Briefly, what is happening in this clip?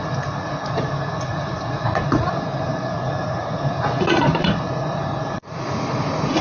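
A wooden spoon taps against a nonstick pan a few times.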